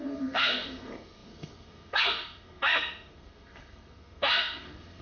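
Yorkshire terrier puppy barking: four short, sharp barks, the middle two close together and the others about a second and a half apart.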